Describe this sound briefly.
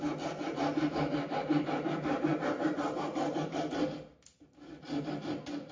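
Handsaw cutting through cedar kayak strips, trimming their ends close to the hull's stem.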